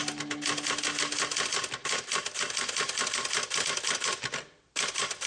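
Typewriter keys clacking in a quick, even run of about nine strokes a second, with a brief break near the end before a few more strokes.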